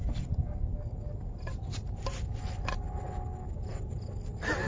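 Low steady rumble of wind on the microphone, with a few faint clicks and rustles.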